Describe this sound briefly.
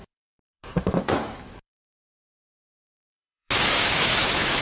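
A quick cluster of sharp knocks.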